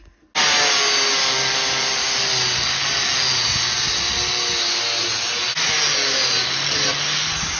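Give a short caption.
Angle grinder grinding down fresh weld seams on steel tailgate repair patches, running continuously with its pitch shifting under load.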